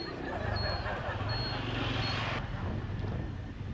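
Motorbike engine running with road and wind noise while riding: a steady low hum under a hiss that drops away suddenly about two-thirds of the way through.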